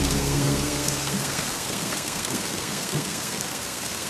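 Steady heavy rain pouring down, an even hiss of falling water. A low held drone fades out about half a second in.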